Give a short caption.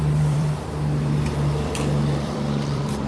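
Motor vehicle engines passing, in two long swells.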